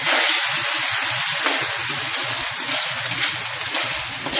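Small sea snails in their shells sizzling in hot oil in a metal wok as they are stirred with a ladle, with a few short clicks and scrapes of shell and ladle against the pan.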